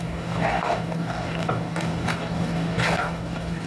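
A spoon stirring a thick, creamy vegetable filling in a non-stick pan. A few irregular wet scrapes and squelches are heard over a steady low hum.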